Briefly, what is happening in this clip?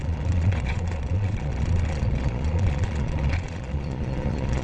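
Wind buffeting the microphone of a handlebar-mounted camera on a moving bicycle, with a steady low rumble of tyres on a wet road.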